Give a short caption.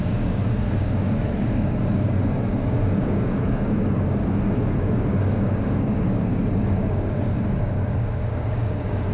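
Airflow rushing over the canopy of a Schleicher ASK 21 (K21) glider, heard from inside the cockpit during aerobatics.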